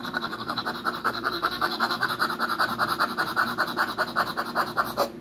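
Small dog panting rapidly and evenly while being petted; the panting stops about four and a half seconds in.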